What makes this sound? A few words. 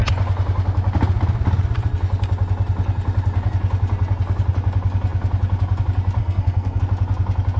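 motorcycle engine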